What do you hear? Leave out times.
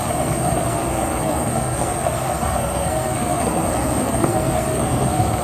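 Chicken pieces cooking in a pan on the stove, giving a steady, even rushing noise with no separate pops or crackles.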